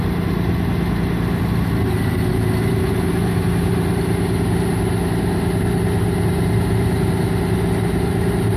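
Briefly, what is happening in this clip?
Ford F-750 bucket truck's engine idling steadily while the hydraulic aerial boom and the chip dump body are worked.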